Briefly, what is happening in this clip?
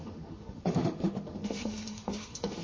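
Chana dal and urad dal frying in a little oil in a kadai, with a light sizzle.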